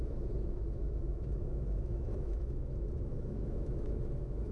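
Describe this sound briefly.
A car driving along a road.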